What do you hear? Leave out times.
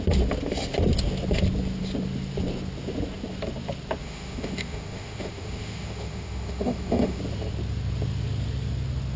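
Several sharp knocks and rattles of things being handled in a small aircraft's cockpit.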